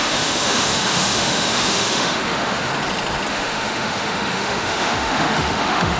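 Pressurised smoke-jet effect blasting: a sudden loud hiss that starts just after the start and cuts off about two and a half seconds later.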